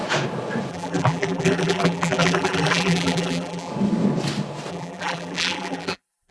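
Scattered light clicks and knocks of plastic and metal parts being handled as an air filter housing is fitted to a pocket bike engine's carburettor and the engine is picked up. The sound drops out completely for a moment near the end.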